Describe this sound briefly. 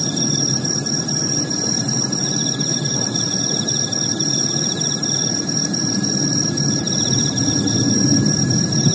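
Distant jet airliner on approach, a low steady rumble that slowly grows louder. Insects chirp steadily and high-pitched over it.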